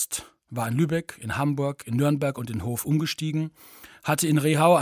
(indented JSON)
{
  "title": "regnitzlosau - gruener baum",
  "date": "2009-08-18 17:27:00",
  "description": "Produktion: Deutschlandradio Kultur/Norddeutscher Rundfunk 2009",
  "latitude": "50.30",
  "longitude": "12.05",
  "altitude": "515",
  "timezone": "Europe/Berlin"
}